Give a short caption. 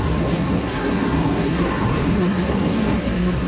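Car engine running steadily, heard from inside the cabin, with the hiss of tyres on a wet track.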